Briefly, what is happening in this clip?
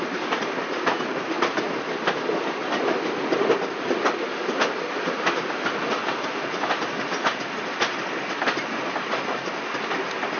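Vintage railway carriage rolling along jointed track: a steady rumble from the wheels with regular sharp clicks as they cross the rail joints.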